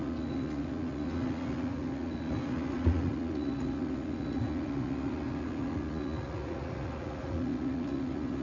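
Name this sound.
machining center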